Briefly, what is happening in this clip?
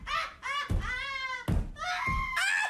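A man laughing loudly and wildly, in a string of short, high-pitched whoops and shrieks that waver in pitch.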